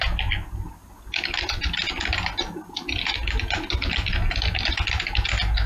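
Typing on a computer keyboard: a few keystrokes, a short pause, then two longer runs of rapid keystrokes with a brief break between them.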